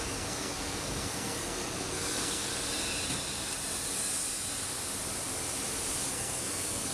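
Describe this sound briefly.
Steady loud machine noise with a high hiss that comes and goes.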